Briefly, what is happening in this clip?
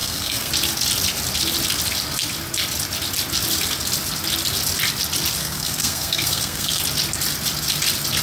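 Steady rain falling: an even hiss with the irregular patter of individual drops.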